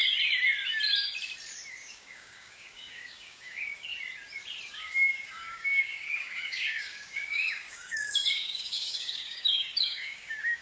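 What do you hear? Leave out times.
Several small birds chirping and calling in quick, twittering spells, with short pauses between them.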